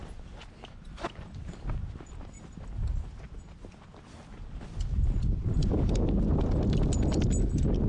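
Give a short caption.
Walking outdoors with dogs: footsteps and paws on grass and irregular thuds.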